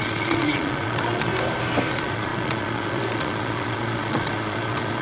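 Steady electrical hum and hiss of room tone, with scattered light clicks of a computer mouse as vertices are clicked and dragged.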